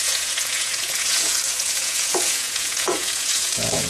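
Boiled pork belly slices and onions sizzling steadily as they fry in a pan, browning to medium brown. A spatula stirs them, with a few short scrapes against the pan about two, three and four seconds in.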